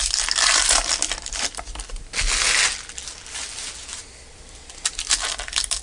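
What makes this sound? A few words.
card pack wrapper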